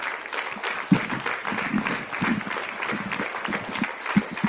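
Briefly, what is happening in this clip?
Audience applauding steadily.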